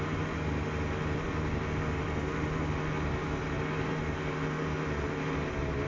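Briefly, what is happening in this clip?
Snowmobile engine running under way.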